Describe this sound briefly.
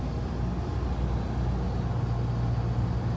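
Cabin drone of a light single-engine propeller airplane's piston engine and propeller, mixed with airflow noise, on final approach.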